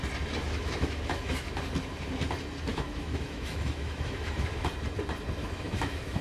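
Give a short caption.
Passenger coaches of a diesel-hauled train rolling past as it pulls away, the wheels clattering steadily over the rail joints.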